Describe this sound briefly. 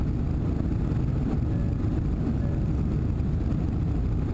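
Steady jet engine and airflow noise inside the passenger cabin of a Boeing 747-400 in the climb after takeoff.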